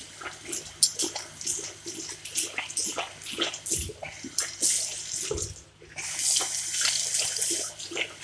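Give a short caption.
Water from a push-button commercial tap running over hands into a ceramic basin, swelling and splashing as the hands move under the stream.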